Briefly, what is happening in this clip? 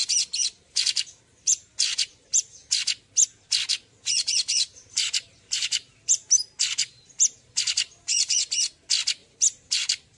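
Orange-bellied leafbird (cucak cungkok) singing.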